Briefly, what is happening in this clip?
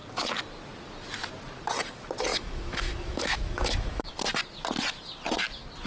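A knife scraping and cutting into PVC pipe in many short, repeated strokes.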